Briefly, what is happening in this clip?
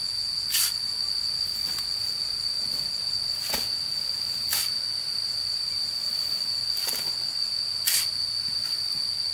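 Insects trilling in one steady, unbroken high tone.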